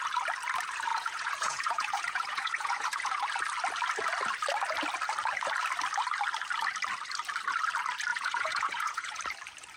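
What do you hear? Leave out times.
A shallow rocky creek trickling and babbling over stones, a steady stream sound full of small gurgles.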